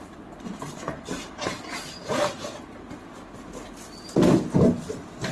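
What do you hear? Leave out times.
Gift boxes and packaging being handled: cardboard rubbing and rustling.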